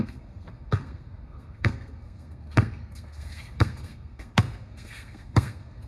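Basketball dribbled on a hard court: sharp, single bounces at a steady pace of about one a second.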